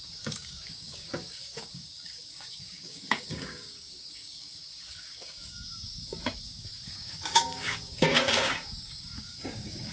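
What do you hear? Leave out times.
Steady high-pitched insect chorus, with scattered clinks and knocks of metal cookware and utensils.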